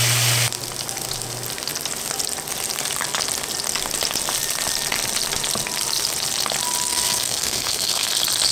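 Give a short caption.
Chicken skins frying in their own fat in a nonstick pan on an induction hob, crisping into chicken-skin crackers.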